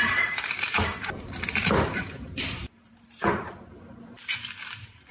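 Chef's knife chopping leafy greens on a cutting board: a few sharp knife strikes on the board, about a second apart.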